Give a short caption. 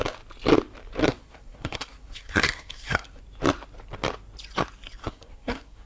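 A person biting and chewing thin hollow ice: an irregular run of sharp, crisp crunches and cracks.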